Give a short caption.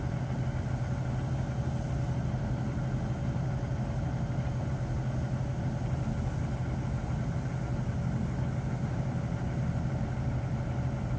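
Steady low machinery drone at a hydraulic truck dumper holding a loaded semi tipped nose-up, with a constant higher hum on top.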